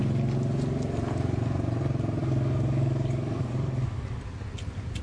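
An engine running steadily with a low, even hum, fading away about three and a half seconds in. A few sharp clicks follow near the end.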